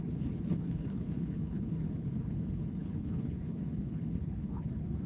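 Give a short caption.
Boeing 737's turbofan engines at takeoff thrust, heard from inside the cabin: a loud, steady, low roar through the takeoff roll, liftoff and climb-out.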